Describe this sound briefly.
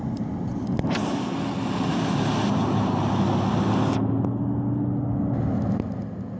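Detroit Diesel Series 60 14-litre inline-six turbo diesel of a Freightliner Columbia semi tractor running as the truck drives slowly.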